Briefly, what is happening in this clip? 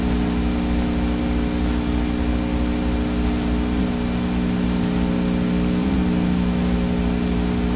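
Steady electrical hum over a layer of hiss: playback noise from a blank stretch of videotape with no programme recorded.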